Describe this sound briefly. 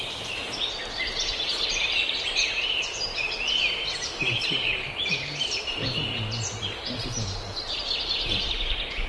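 A dense chorus of small birds, many short high chirps and calls overlapping without a break, over faint outdoor background noise.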